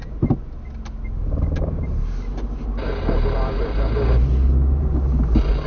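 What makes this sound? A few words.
car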